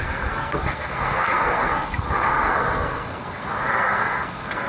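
A person breathing through the nose close to the microphone, a breath roughly every second, over a low rumble, with one sharp small click about half a second in.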